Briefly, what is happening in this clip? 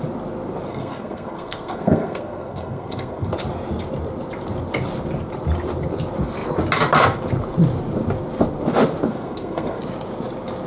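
Metal forks scraping and clinking against a metal baking tray of nachos as people eat from it: scattered small clinks and scrapes, with a few louder clatters.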